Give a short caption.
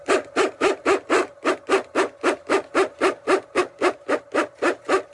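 Hand-held electric drill boring into buffalo horn: two short bursts.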